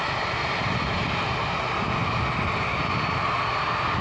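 Turbofan engines of a Lockheed C-5M Super Galaxy running: a loud, steady jet rush with a faint high whine over it.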